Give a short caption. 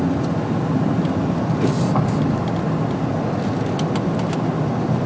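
Car running on the road, heard from inside the cabin: steady low engine and road noise, with a few faint clicks.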